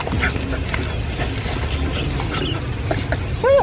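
A dog gives one short whine near the end, rising and then falling in pitch, over faint rustling of footsteps through grass.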